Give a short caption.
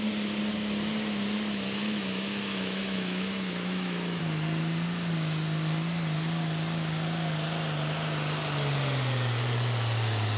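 Turbocharged diesel engine of a Hot Farm class pulling tractor at full throttle under load, its pitch sagging slowly, with a high turbo whistle.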